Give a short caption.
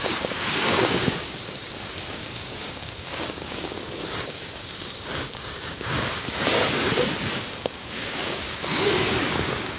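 Small wood-and-charcoal fire crackling and hissing, with irregular rustling and handling noises coming and going.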